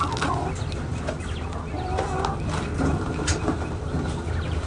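Poultry clucking in short scattered calls, with a few sharp clicks.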